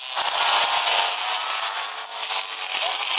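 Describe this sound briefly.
Small two-stroke pocketbike engines buzzing at high revs, their pitch rising and falling again and again as the riders accelerate out of corners and brake into them.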